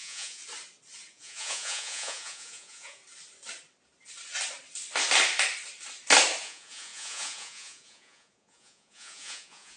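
Clear plastic wrapping crinkling and rustling in irregular bursts as it is handled and pulled off a small box, with the loudest sharp crackle about six seconds in.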